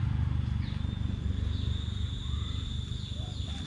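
Tropical forest ambience. An insect's steady high-pitched tone comes in about a second in, with short bird chirps scattered over it, above a low rumble on the microphone that fades.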